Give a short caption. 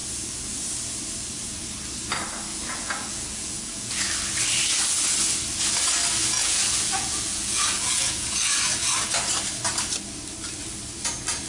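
Cuttlefish sizzling on a hot steel teppanyaki griddle.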